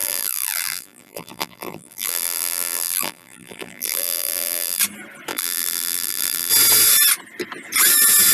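Cordless drill running in five bursts of one to two seconds each, drilling into a panel; each burst holds a steady whine and winds down at the end.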